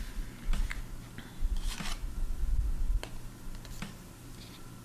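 A few light clicks and taps from trading cards being handled and set down, over a low steady hum.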